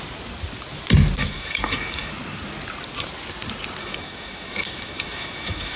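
Small fly-tying scissors snipping stray fibres at the head of a dry fly: a few sharp snips, the loudest about a second in and another a little before five seconds in.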